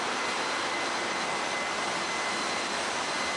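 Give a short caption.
Loud, steady noise of a tanker's engine-room machinery running, with a thin, constant high whine in it.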